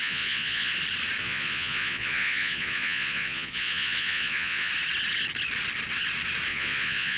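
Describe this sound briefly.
Steady rushing wind and riding noise of a motorcycle on the move, heard through a bike-mounted action camera's microphone.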